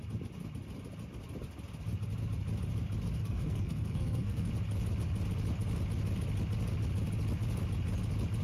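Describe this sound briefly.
Chevy 350 small-block V8 with a big solid-roller cam and small bullet mufflers, running just after being started.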